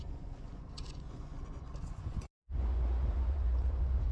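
Motor boat's engine running with a steady low rumble and a few light clicks. After a brief cut just past halfway, a louder steady low rumble of the boat underway, with wind on the microphone.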